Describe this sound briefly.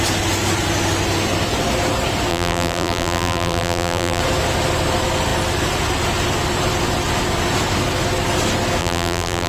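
Heavy diesel engine of a railway track-laying machine running steadily: an even drone with a strong low hum and a few held tones above it.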